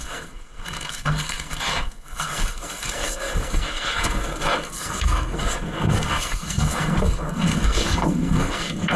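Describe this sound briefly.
A person breathing hard and panting while clambering through a narrow rock tunnel, with repeated scrapes and knocks of hands, boots and gear against stone and loose gravel.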